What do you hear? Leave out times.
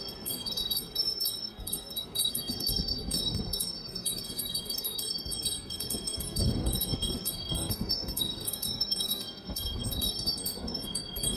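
Wind chimes ringing continuously, many high tones struck again and again, over a low gusting rumble.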